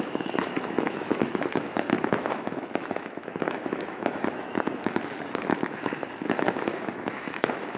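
New Year's fireworks and firecrackers going off: a dense, continuous rattle of many overlapping cracks and bangs with no break, swelling and easing in loudness.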